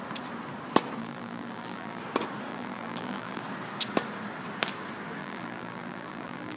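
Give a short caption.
Tennis ball being struck by racquets and bouncing on a hard court.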